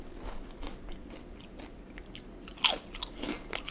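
Multigrain tortilla chip (Late July Red Mojo, made with jalapeños) being chewed with the mouth close to the microphone: a run of irregular crisp crunches, loudest a little after the middle and near the end.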